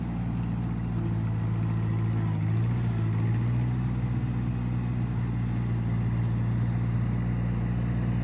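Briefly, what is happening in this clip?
A 1956 Ford four-cylinder tractor with a loader and backhoe, its engine running steadily as it drives along.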